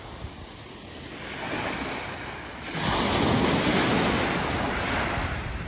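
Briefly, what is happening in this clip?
Small waves breaking and washing up a sandy beach.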